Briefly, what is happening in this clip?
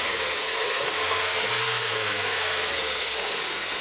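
Toyota 2NZ-FE 1.3-litre VVT-i four-cylinder petrol engine of a 2001 Yaris/Echo, warmed up and idling, heard close up from the engine bay.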